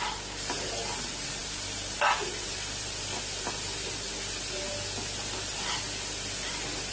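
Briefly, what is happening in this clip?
Chopped vegetables sizzling in ghee and oil in a pan as they are stirred and sautéed until soft. A steady sizzle runs throughout, with a few sharp knocks and scrapes of the metal slotted spoon against the pan now and then.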